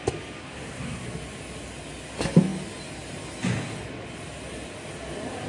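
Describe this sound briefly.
Waffle-wafer baking machine running.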